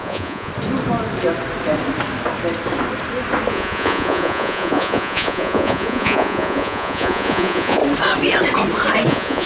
monheim, franz böhm str, st gereon, eingang + orgel
morgens vor einer trauung, versammeln der gemeinde, anspielen der orgel, ein kind
soundmap nrw:
social ambiences, topographic field recordings